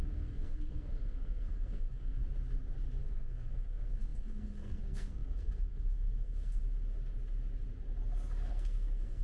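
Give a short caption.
Steady heavy rumble of a road vehicle's engine, its pitch slowly rising and falling several times as it speeds up and slows down.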